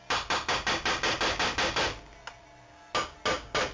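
Hammer tapping on the metal housing of a Ford vane-type power steering pump: a quick run of about nine sharp taps, a pause of about a second, then four more taps and one more near the end.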